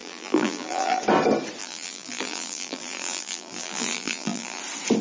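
Minced beef and pork being mixed by gloved hand in an enamel bowl: soft, irregular squelches and light knocks, with a frying pan clattering in the first second or two.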